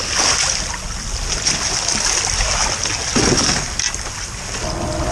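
Water slapping against a kayak's hull beside a concrete pylon, with wind rumbling on the microphone and a brief thump about three and a half seconds in.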